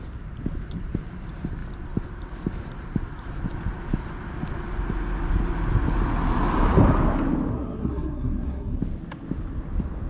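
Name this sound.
footsteps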